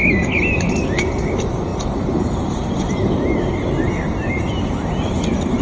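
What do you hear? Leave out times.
Songbirds singing.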